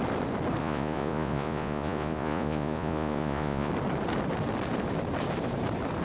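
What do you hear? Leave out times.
Steady, loud rush of wind buffeting a microphone held outside a Jan Shatabdi Express passenger train running at speed, mixed with the train's running noise.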